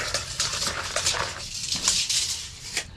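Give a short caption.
Long white siding panels and trim clattering, rattling and scraping as they are handled and shifted on the brick pavers, in several separate bursts with brief ringing, over a low steady rumble.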